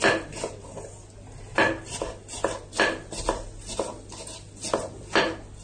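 Kitchen knife dicing cucumber on a wooden cutting board: a dozen or so sharp knocks of the blade against the board at an uneven pace, about two a second.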